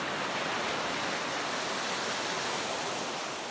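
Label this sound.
ocean waves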